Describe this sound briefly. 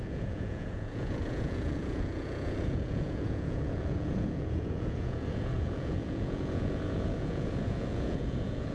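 SYM Wolf 125 motorcycle's single-cylinder engine running through city traffic, with wind rushing over the microphone.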